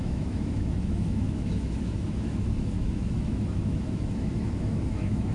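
Steady low rumble inside a jet airliner's cabin as it slows on the runway after touchdown, spoilers raised.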